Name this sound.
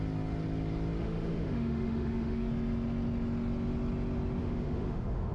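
truck engine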